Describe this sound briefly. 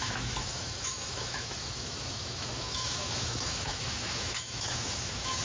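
Pork belly strips, noodles and shredded cabbage sizzling on a hot steel teppan griddle. Metal spatulas click and scrape against the plate a dozen or so times as the cook cuts and turns the food.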